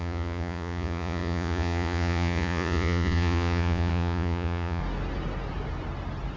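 A motor vehicle passing close by, its engine and tyre noise growing louder to a peak a little past the middle and then fading away.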